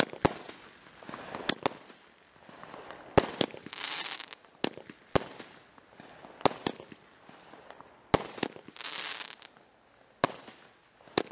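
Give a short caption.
Weco Full House firework cakes (19-shot batteries) firing.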